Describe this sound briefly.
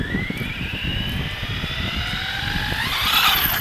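An RC truck's 3000kV brushless electric motor whines as it accelerates.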